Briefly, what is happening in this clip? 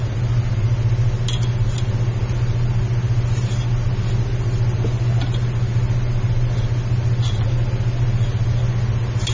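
A steady low hum.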